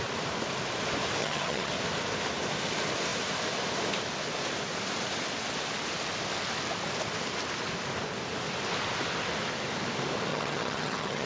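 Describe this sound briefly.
Sea surf washing and breaking among large boulders on a rocky shore: a steady, unbroken rush of moving water.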